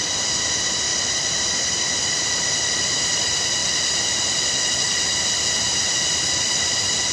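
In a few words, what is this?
insects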